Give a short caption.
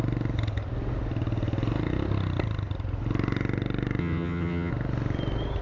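Small motorcycle engine running under load on rough ground.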